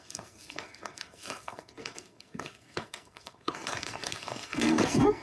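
Plastic bag of loose glitter crinkling as it is twisted and handled, in short irregular rustles and crackles while the knotted top is worked open.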